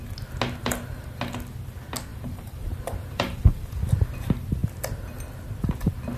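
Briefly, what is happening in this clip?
Sticky slime being kneaded and squished by hand in a glass bowl as borax water is worked in to stiffen it, giving quiet scattered clicks and squelches.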